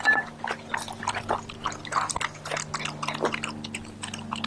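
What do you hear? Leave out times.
German shepherd mix dog eating raw beef liver and goat milk kefir from a glass bowl: wet, irregular chewing, lapping and mouth smacks, with an occasional sharper click.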